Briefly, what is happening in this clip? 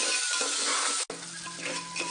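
Raw rice and dal being stirred into hot oil and spices in a pressure cooker, a steady sizzle with the spatula scraping through the grains.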